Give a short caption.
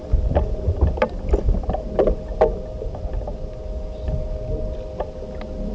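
Bass boat's bow-mounted electric trolling motor running with a steady hum, under a low rumble of water and wind, with scattered clicks and knocks on the boat.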